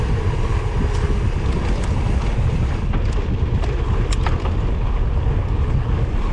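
Wind rushing over an action camera's microphone during a mountain bike ride, a steady low rumble with a few light clicks through it.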